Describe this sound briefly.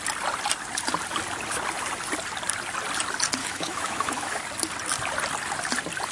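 Kayak paddle with plastic blades working the water: splashing and trickling from the blades, with scattered light clicks. The paddle's plastic material is what gives it its clean sound.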